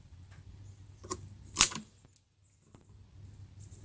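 Klein Katapult spring-loaded wire stripper working on a cable: a small click, then a loud sharp snap about two seconds in as the jaws strip the insulation off the wire.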